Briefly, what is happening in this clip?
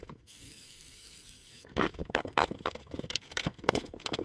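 Hammer striking a chisel behind old wooden skirting boards, with the cracking and scraping of the boards being prised off the wall, in irregular bursts of knocks. Between the bursts come several stretches of steady hiss.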